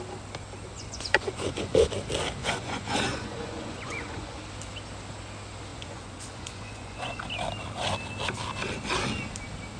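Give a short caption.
Kitchen knife chopping an onion on a wooden cutting board.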